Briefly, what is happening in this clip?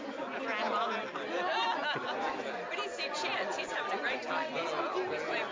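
Chatter of a group of people talking at once, voices overlapping.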